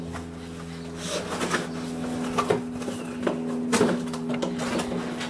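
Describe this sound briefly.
Handling noises as plastic sheeting and fittings are worked by hand: irregular rustles, clicks and knocks, over a steady low hum.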